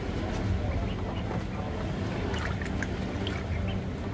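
Two ducklings dabbling with their bills in a shallow dish of wet chopped sausage, making wet slurping and dribbling sounds with scattered small clicks, several clustered just past halfway.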